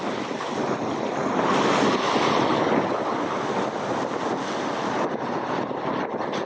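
Rough sea with waves breaking and wind buffeting the microphone: a continuous rushing that swells about one and a half to two and a half seconds in.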